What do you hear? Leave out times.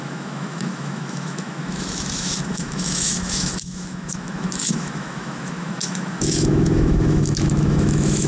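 Braided fishing line sawing through the adhesive behind plastic boat-emblem letters, in short scratchy, crackling strokes as the glue gives way.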